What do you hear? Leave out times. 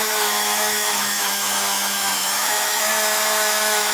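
Handheld rotary tool with a polishing wheel running against the steel comb blade of an old manual hair clipper.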